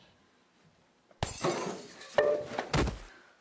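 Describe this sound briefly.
Flower vases knocked off a bench and a person falling to the floor.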